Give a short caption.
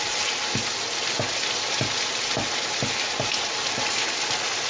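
A thick tomato, onion and chili pepper mixture sizzling and bubbling in a non-stick pan while a wooden spoon stirs it.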